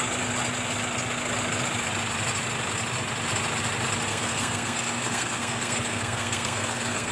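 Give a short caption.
Small engine-driven rice thresher running steadily while rice stalks are fed through it, a continuous even machine drone with no breaks.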